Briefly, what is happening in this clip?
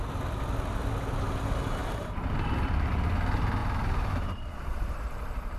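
Hero Xpulse 200's single-cylinder engine running while the bike rides slowly through city traffic, mixed with road and surrounding traffic noise, heard from the rider's position.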